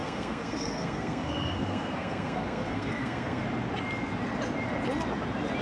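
Steady city street noise of road traffic, with people talking in the background.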